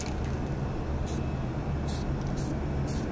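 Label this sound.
aerosol spray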